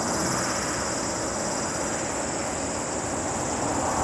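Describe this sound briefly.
A steady high-pitched chorus of insects chirping with a fast even pulse, over the low hum of a Boeing 737-800's CFM56 jet engines at low power as it slows and taxis. The hum swells and fades a few times.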